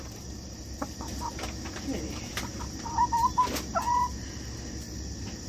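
Backyard hens clucking, with two short wavering calls a little past the middle, among scattered soft clicks.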